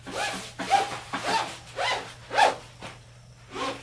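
A long blue fabric chafe-protection sleeve is pulled and bunched along a cord threaded through it. It gives a run of quick zip-like rubbing strokes, about two a second, with a short pause near the end.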